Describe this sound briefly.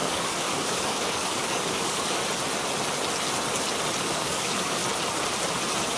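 Steady rain falling into a puddle, an even hiss that does not let up.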